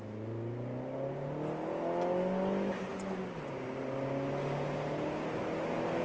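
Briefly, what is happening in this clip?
Chevrolet Sonic RS's turbocharged 1.4-litre four-cylinder engine under hard acceleration, heard inside the cabin.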